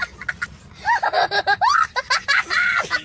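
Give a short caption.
A young child laughing hard, first in a quick string of short bursts.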